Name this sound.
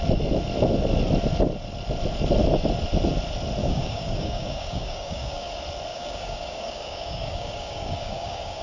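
wind, caulking gun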